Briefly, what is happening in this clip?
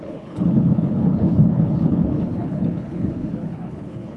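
Thunder.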